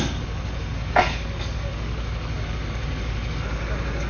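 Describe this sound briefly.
A steady low mechanical rumble, like an engine running.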